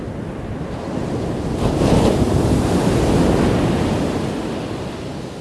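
Ocean surf: a single wave rolls in, surges loudest about two seconds in, then washes back out and fades away.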